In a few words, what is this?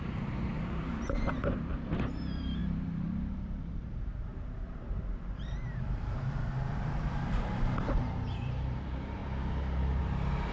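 kitten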